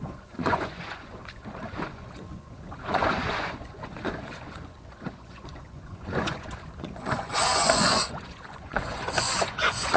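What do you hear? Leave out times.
Wind buffeting the microphone and water slapping against a small boat's hull in irregular gusts.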